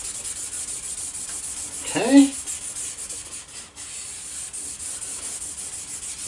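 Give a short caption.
Blending stump rubbing over pencil graphite on drawing paper: a faint, steady scrubbing that evens out the shading.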